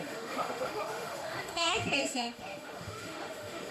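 Many people talking over one another in a large hall, with a brief, louder sound about halfway through.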